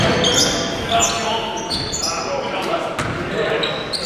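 Basketball being played on a hardwood gym floor: sneakers squeaking in short high chirps, a few ball bounces, and players' indistinct voices, all echoing in the hall.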